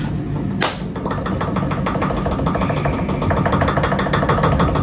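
A sharp click, then a rapid, even mechanical rattle of about nine ticks a second that runs for several seconds.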